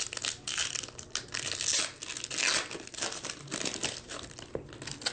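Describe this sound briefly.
Foil trading-card pack wrappers crinkling and tearing as they are opened by hand, one pack after another, in irregular bursts of crackling with short pauses between.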